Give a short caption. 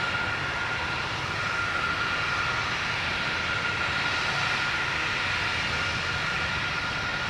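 Jet engines of a line of KC-135R Stratotankers taxiing, the CFM56 (F108) turbofans giving a steady high-pitched whine over a broad rumble. The sound grows gradually louder as the aircraft come on.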